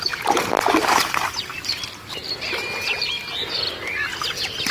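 Wet fishing net and water splashing and slapping as a seine net is hauled up onto a muddy bank, in scattered short splashes with one sharper slap about half a second in.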